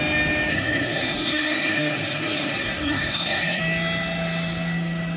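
Supercharged, turbocharged diesel pickup engine held at high revs during a burnout, with a steady high whine over the engine. About three seconds in, the pitch steps up a little and holds.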